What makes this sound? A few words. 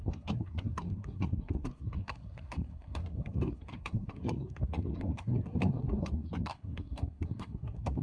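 horse hooves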